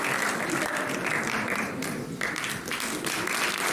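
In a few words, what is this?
audience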